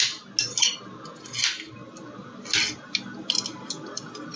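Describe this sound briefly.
A metal utensil clinking and scraping against a ceramic baking dish while chickpea salad is tossed: about seven sharp, irregular clinks spread through the stretch.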